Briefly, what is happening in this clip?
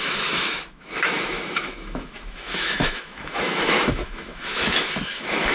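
Screwdriver working out the small screws of the fork covers on a Xiaomi M365 electric scooter: irregular light clicks and scrapes of the bit in the screw heads.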